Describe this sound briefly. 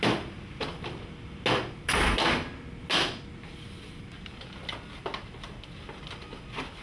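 About a dozen sharp, sudden knocks in irregular groups as stone veneer panels are fixed to a sheathed wall.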